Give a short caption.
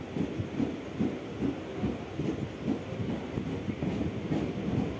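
Mumbai suburban local (EMU) train running, heard from inside the coach by the doorway.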